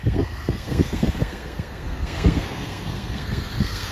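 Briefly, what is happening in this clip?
Car interior noise while driving: a steady low road-and-engine rumble, broken by a run of short, irregular low thuds.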